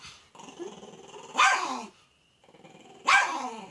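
A small dog growling, then barking twice, about a second and a half apart, with a growl trailing after each bark.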